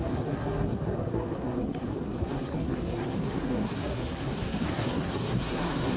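Wind buffeting the microphone over the rush of waves around a sailboat in rough open sea, steady throughout.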